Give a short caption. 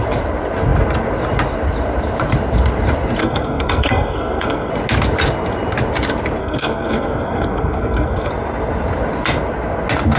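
Scattered sharp clicks and taps from a Gigabyte H310M motherboard's LGA1151 CPU socket, its metal retention lever and load plate, as an Intel Core i5 processor is seated and latched.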